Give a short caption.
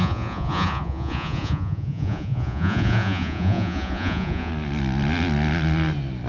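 Motocross dirt bike engines revving hard and dropping back again and again, the pitch rising and falling with each throttle blip through the turns and jumps.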